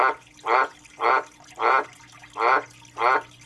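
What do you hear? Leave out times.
Australian White's tree frog (dumpy tree frog) calling.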